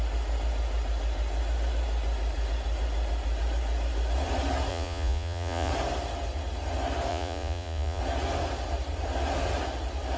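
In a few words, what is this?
car engine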